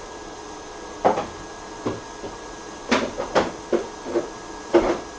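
A run of about seven short knocks and clicks of hand tools being handled and set down on a workbench, starting about a second in and spaced irregularly, over a faint steady electrical hum from the bench equipment.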